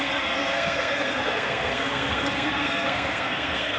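Steady stadium background noise: an even wash of venue ambience with no distinct events.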